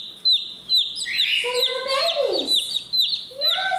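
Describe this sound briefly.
Light Brahma chicks peeping.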